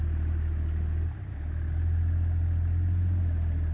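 Toyota Land Cruiser 70-series pickup's engine running while the truck wades through deep muddy water: a steady low drone that dips briefly about a second in, then picks up and holds a little louder.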